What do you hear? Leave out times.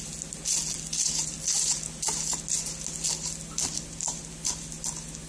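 A fork stirring crispy puffed rice into dog food in a stainless steel bowl: faint, irregular light clicks and scrapes.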